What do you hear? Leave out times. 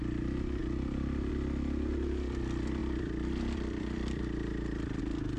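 KTM 500 EXC dirt bike's single-cylinder four-stroke engine running steadily as the bike rides along a dirt trail.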